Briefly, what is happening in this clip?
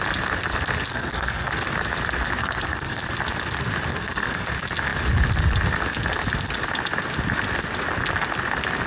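Steady heavy rain falling, with a dense patter of close drop hits.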